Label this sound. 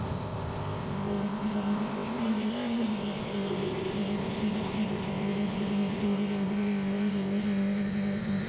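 diesel truck engine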